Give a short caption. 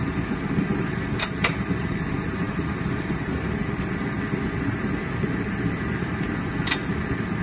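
Steady low machine hum, like a running fan, with a few faint light clicks.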